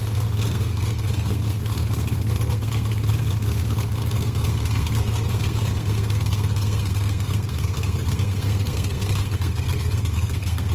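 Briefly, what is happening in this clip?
Pulling truck's freshly repaired engine running at a steady idle, with no knocking or banging, which the owner takes as a sign the engine is fine.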